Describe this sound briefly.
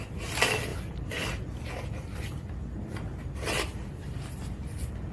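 A few short rustling, scraping noises.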